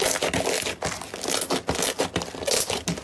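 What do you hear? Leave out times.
Slime being squeezed, kneaded and stretched by hand.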